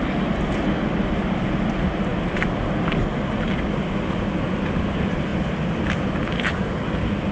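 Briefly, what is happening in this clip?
Steady outdoor city ambience: traffic noise with people's voices in the background, and a few faint scattered ticks.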